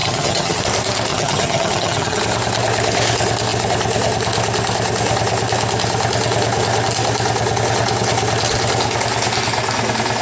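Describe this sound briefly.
Doll vertical toy steam engine running steadily at speed.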